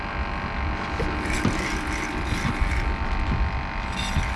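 Steady low rumble of wind on the microphone aboard an open fishing boat, with a single sharp knock about one and a half seconds in and short bursts of hiss in the middle and near the end.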